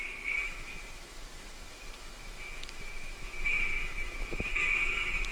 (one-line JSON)
{"date": "2022-09-01 21:00:00", "description": "incandescent filament...tungsten filament in a failed 60W light bulb...", "latitude": "37.85", "longitude": "127.75", "altitude": "101", "timezone": "Asia/Seoul"}